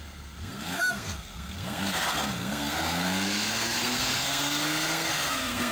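Early air-cooled, rear-engined Porsche 911-bodied coupé idling, then blipped a couple of times and launched from a standing start. The engine rises in pitch under hard acceleration, dips briefly at a gear change about five seconds in, then pulls again as it drives off, with tyre noise. A short, sharp crack about half a second in.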